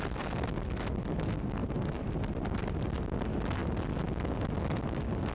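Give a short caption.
Steady wind rush on the microphone of a camera on a moving scooter at road speed, with no clear engine note above it.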